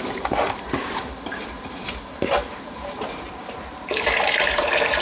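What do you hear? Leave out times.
Hands swishing and rubbing small dried sardines (omena) in water in a metal pot, with scattered splashes and knocks against the pot.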